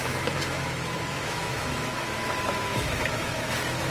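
Jeep Wrangler Rubicon engine running steadily at low revs as it crawls up a rocky dirt trail, with scattered light clicks over the hum.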